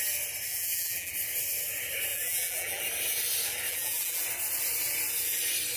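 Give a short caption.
Fog machine hissing steadily as it sprays fog, a high hiss with small rises and falls in loudness.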